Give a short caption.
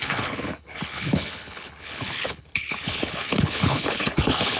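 Cardboard shipping boxes being handled: hands rubbing and sliding them over a tabletop in short, soft scrapes, with a few light knocks as they are set down.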